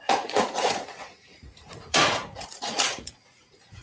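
Loose beads clicking and clattering against one another as a hand picks through them, in a few short bursts.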